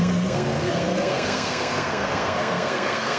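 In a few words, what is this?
race car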